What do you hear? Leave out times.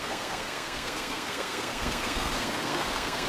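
Shallow mountain stream running over rocks: a steady rush and trickle of water. A few short thumps and knocks close by break through it.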